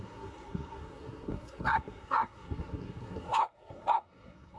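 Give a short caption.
A dog barking.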